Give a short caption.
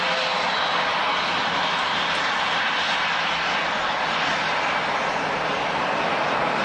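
Jet airliner's engines running, a loud, steady rush of noise with faint tones sliding slightly lower.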